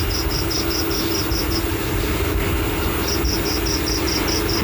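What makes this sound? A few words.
insect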